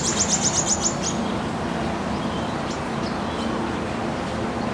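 Pin-tailed whydah giving a rapid run of high, sharp chips, about eight a second for a second and a half near the start, then a few scattered single chips, over a steady background hiss.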